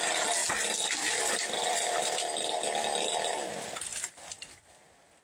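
Chainsaw running at high revs, then the revs drop and the sound falls away about four seconds in.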